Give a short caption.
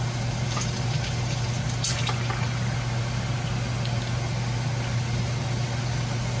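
A steady low hum runs under faint wet squelching and dripping as a hand works green chillies through thick pakora batter in a plastic bowl, with a few soft clicks.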